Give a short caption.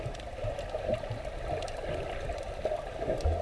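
Muffled water sloshing and gurgling heard underwater through a waterproof camera.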